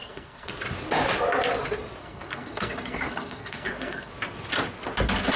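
A door squeaks briefly on its hinge, then shuts with a sharp knock about half a second in. A few lighter knocks follow, and a low thump comes near the end.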